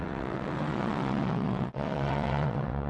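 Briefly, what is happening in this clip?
Cars, including a camouflaged 2015 Subaru WRX prototype, working through a cone slalom.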